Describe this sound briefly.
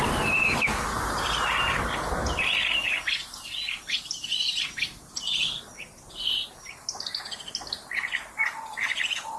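Birds nesting under the roof tiles with their young, giving many quick high chirps and cheeps.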